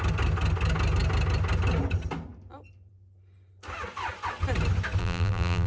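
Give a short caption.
Backhoe loader's diesel engine running with an even clatter.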